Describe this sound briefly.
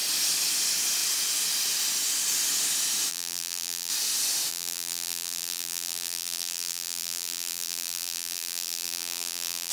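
Plasma arc cutting torch on a CNC gantry bevel head cutting steel plate.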